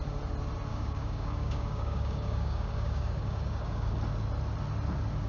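Cummins 5.9-litre diesel engine of a 2006 Optare Solo bus idling with a steady low hum, heard from inside the passenger cabin.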